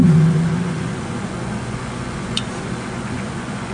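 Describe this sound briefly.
Mostly quiet room tone.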